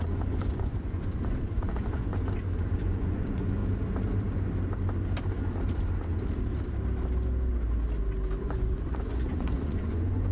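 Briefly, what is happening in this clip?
Mazda MX-5's four-cylinder engine and Fujitsubo aftermarket muffler, heard from inside the cabin while driving, the revs rising and falling with the gear changes.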